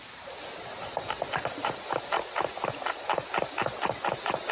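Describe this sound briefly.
Chef's knife chopping red chilli peppers on a wooden cutting board.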